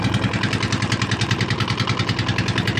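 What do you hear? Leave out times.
Small wooden boat's engine running steadily while underway, a rapid, even pulsing at a near-constant pitch.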